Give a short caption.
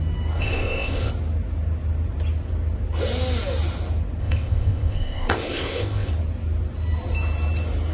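Lesu RC hooklift truck's built-in sound system playing a steady low diesel-engine rumble as the model is driven by radio.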